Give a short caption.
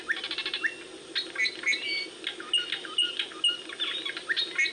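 Several birds chirping and calling in quick succession: short repeated notes and fast down-sweeping chirps, over a steady low hum.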